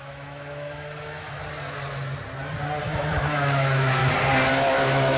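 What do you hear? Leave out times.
Rally car at full speed on a special stage.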